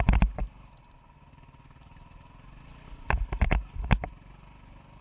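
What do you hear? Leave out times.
Off-road motorcycle engine running at a steady, fairly low note, heard from a camera mounted on the bike. Sharp knocks and louder bursts of rumbling noise from the bike jolting over the rough trail break in.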